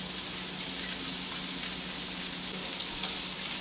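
Onions sizzling steadily in a frying pan, a constant hiss with a few faint crackles, over a steady low hum.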